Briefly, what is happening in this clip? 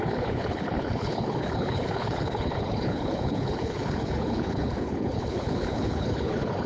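Class 37 diesel locomotive's English Electric V12 engine running steadily under load at the head of the train, heard from an open carriage window together with wind and the wheels on the track.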